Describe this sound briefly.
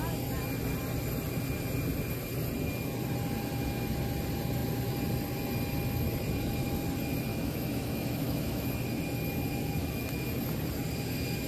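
Steady jet-aircraft noise: an even rumble with several high whining tones held over it, at a constant loud level.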